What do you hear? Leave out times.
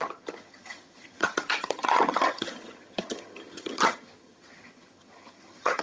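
Hollow plastic ball-pit balls clattering, knocking together and rolling on a hardwood floor as a fox terrier noses and paws through them, in irregular flurries of light clicks and knocks.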